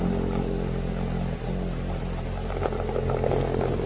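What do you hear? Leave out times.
Steady mechanical drone recorded from a hole in the ground.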